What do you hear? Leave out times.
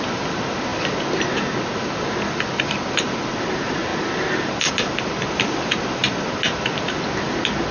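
Razor saw cutting a plastic model-kit fuselage in short strokes, heard as sharp ticks.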